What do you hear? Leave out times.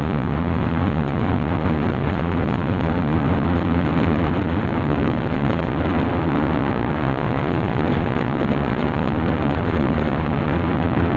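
Harley-Davidson Softail V-twin engine running at a steady cruising speed, its low engine note holding level, under heavy wind and road noise on the camera.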